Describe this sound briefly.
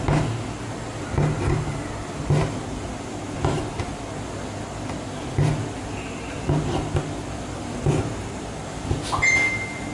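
Hand embroidery stitching.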